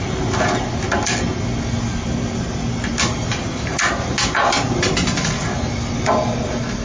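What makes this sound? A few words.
airsoft gun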